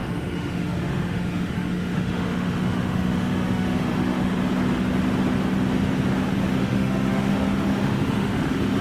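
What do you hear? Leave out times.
Kawasaki Ninja 650's parallel-twin engine under hard acceleration, its note stepping at a few upshifts, with wind rush on the rider's microphone building as speed climbs.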